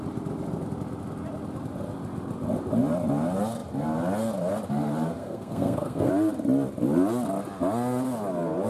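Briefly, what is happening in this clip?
Enduro dirt-bike engines revving in repeated bursts, the pitch swinging up and down as the riders work the throttle climbing a steep forest trail.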